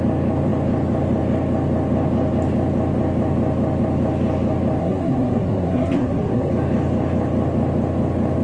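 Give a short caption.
A steady, unchanging low motor hum with a fine rhythmic flutter, like a small electric fan or appliance running, with a few faint clicks.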